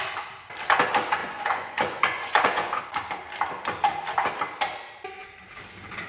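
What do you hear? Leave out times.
Irregular metallic clanks, clinks and rattles as a Subaru STI engine is lifted out of the engine bay on the chain of a hand-pumped hydraulic engine crane.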